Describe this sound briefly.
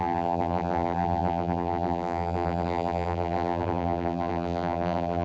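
Prague Metro Line A train running through the tunnel between stations, heard on board.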